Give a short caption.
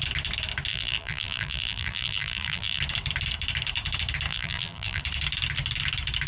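Fast, continuous typing on a Fukuro custom mechanical keyboard: top-mounted polycarbonate plate, stock Leobog Standard Brown tactile switches and GMK keycaps.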